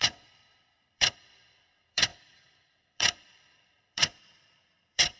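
A clock ticking: six sharp ticks about a second apart, each with a short ringing tail.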